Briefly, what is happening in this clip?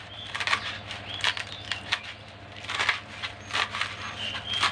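Kitchen knife chopping fresh papaya leaves on a wooden cutting board: a run of quick, irregular chops, the blade knocking through the leaves into the wood.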